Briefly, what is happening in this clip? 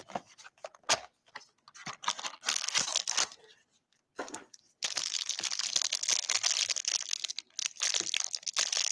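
Clear plastic wrapping on a pack of basketball trading cards being torn open and crumpled in the hands, in irregular crackling bursts.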